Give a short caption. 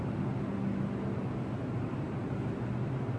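New York City Subway R142-series train running in the station with a steady rumble and a low, even hum.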